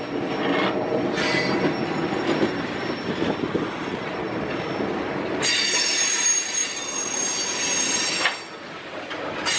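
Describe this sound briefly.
Freight train cars rolling past with a low rumble.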